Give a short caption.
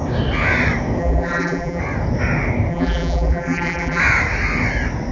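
Birds calling.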